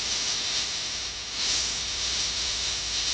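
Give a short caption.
Steady hiss, brightest in the treble, over a low hum.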